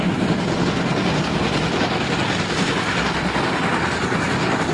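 Steam locomotive (Norfolk and Western No. 382) running past, a steady rush of rumbling noise from the engine and its train on the rails.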